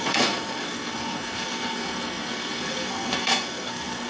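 Two sharp metallic clanks at the open oven, about three seconds apart, the first the louder: the wire oven rack knocking as the pizza goes in. A faint steady hum runs underneath.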